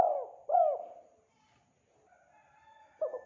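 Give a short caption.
Spotted dove cooing.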